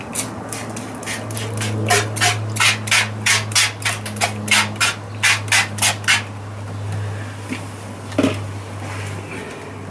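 Hand trigger spray bottle squirting in quick repeated sprays, about fourteen short hisses at roughly three a second, stopping about six and a half seconds in; a single knock follows a couple of seconds later.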